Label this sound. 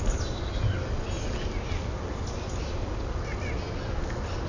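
birds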